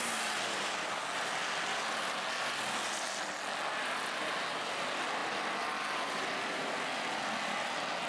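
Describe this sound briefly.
A pack of street stock race cars' V8 engines running at racing speed, a loud continuous roar with engine notes rising and falling as cars pass by.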